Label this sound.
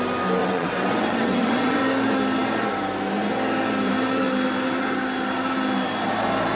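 vacuum cleaner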